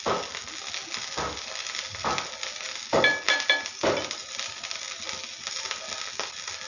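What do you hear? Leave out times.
Butter sizzling as it melts on a hot flat griddle pan.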